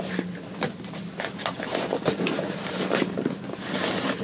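Cardboard packing rustling and crinkling as it is handled, with irregular clicks and short scrapes and a longer rustle about four seconds in.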